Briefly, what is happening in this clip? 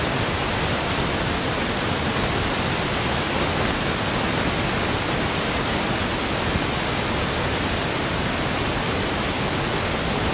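Steady, even hiss throughout, with a few faint clicks of a lineolated parakeet's beak picking at millet in a ceramic dish.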